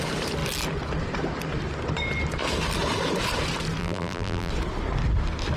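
Steady outdoor noise of wind on the microphone and flowing water, with a few brief knocks and rustles.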